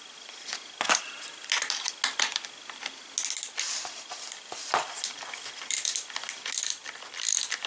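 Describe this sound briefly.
Scattered clicks and rattles of a saw chain and plastic parts being handled on a small cordless chainsaw.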